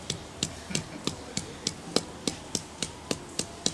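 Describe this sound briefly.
Stone pestle striking and grinding red curly chilies in a stone mortar (cobek and ulekan).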